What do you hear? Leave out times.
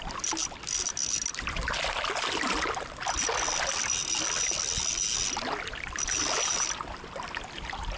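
Shallow sea water sloshing and splashing as someone wades through it, in uneven surges, with low wind rumble on the microphone.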